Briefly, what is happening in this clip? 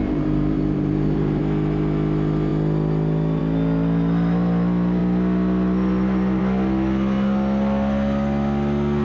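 NASCAR Cup car's V8 heard from on board at racing speed, its pitch climbing steadily under throttle.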